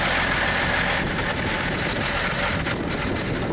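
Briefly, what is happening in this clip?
Case IH Puma 155 tractor's six-cylinder diesel engine idling steadily, with a broad hiss over the engine note.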